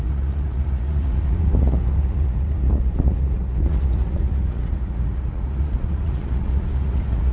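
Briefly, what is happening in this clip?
Ford Model A's four-cylinder engine running while the car drives along, with road and wind noise in the open car.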